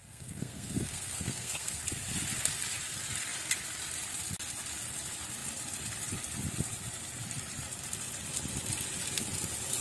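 Wine poured into a hot frying pan of chicken drumsticks, sizzling over a wood fire, with a steady low rumble underneath and a few sharp crackles.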